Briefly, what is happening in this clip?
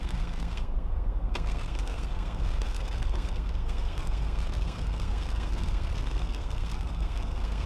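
2010 Toyota Camry driving at highway speed on a wet road, heard inside the cabin: a steady low road rumble with the hiss of tyres on wet pavement and rain spattering on the windshield.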